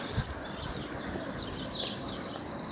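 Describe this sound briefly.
Outdoor ambience with a small bird singing in repeated short, high chirping phrases and a few scattered clicks.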